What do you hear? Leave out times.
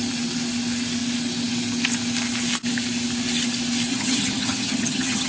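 Bathroom sink tap running, water splashing into the basin and over a doll's hair.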